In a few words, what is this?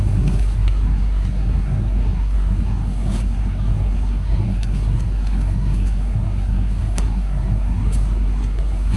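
kitten claws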